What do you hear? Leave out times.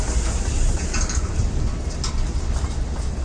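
Locomotive air horn sounding a chord.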